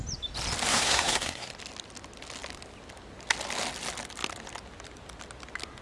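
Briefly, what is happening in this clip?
Rural outdoor ambience.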